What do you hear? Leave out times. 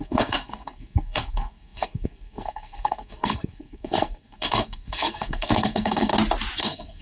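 Fingers tapping and scratching on a cardboard LEGO City advent calendar, a scatter of light clicks.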